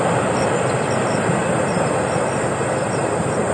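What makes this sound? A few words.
train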